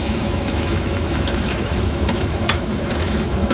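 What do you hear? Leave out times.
Raw meat cubes sizzling in hot oil on a large flat steel griddle, a steady sizzle with scattered sharp clicks of a metal spatula against the griddle.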